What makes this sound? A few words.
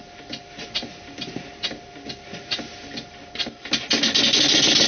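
model steam engine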